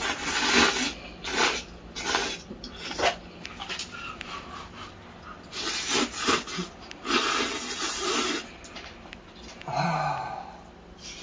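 A person slurping instant ramen noodles in a series of short sucking bursts, then a short hummed "mm" with a falling pitch about nine and a half seconds in.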